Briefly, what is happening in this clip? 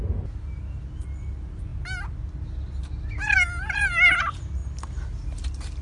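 Tabby cat meowing repeatedly, about nine wavering, warbling calls, some short and some drawn out.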